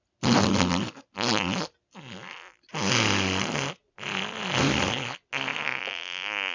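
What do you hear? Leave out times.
A long run of separate fart noises, some short and some drawn out with a buzzing pitch.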